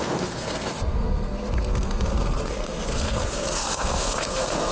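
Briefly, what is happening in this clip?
Vanquish VS4-10 radio-controlled scale crawler working over sand and rock, its small electric motor and gear drive whining with rapid crunching and clicking from the tyres and drivetrain.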